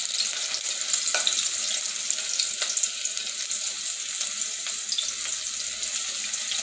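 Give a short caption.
Onion and sweet pepper frying in oil in a stainless saucepan: a steady, high hissing sizzle.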